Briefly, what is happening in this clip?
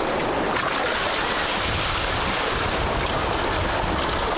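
Surf washing steadily around the bow of an inflatable boat in the shallows, with wind rumbling on the microphone at times.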